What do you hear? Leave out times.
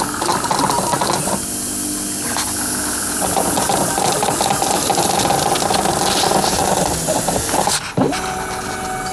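Compressed-air airbrush hissing steadily while the stepper motors of a 3D-printed CNC airbrush rig buzz and whir, with constant quick changes as the head moves back and forth and the extruder stepper works the paint quantity.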